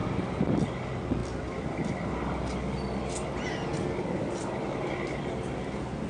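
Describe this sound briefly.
Busy waterfront ambience carried by a steady low engine rumble, with faint background voices and a few light clicks.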